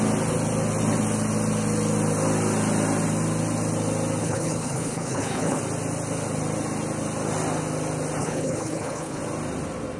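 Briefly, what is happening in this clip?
Predator 212 single-cylinder gasoline engine in a small Farmall tractor running steadily under load while pulling a trailer of round hay bales, gradually growing fainter as it moves away.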